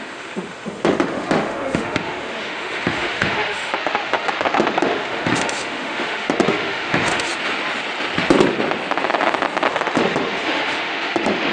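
Fireworks display heard through a mobile phone's microphone: aerial shells bursting with irregular sharp bangs, starting about a second in, and crackling between them that thickens near the end.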